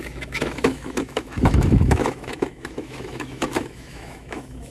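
Plastic blister packs of toy monster trucks clacking and rattling as they are handled and flipped through on a store display peg, with a heavier low thump about two seconds in.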